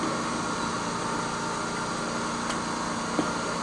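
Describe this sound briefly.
High-pressure drain jetter running steadily, its hose and turbo drill nozzle working through a blocked rainwater downpipe: a steady mechanical drone with a few light knocks.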